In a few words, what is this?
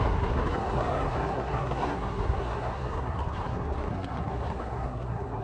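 skateboard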